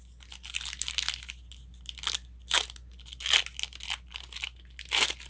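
Crinkling and rustling of plastic trading-card packaging being handled, in many short, irregular bursts.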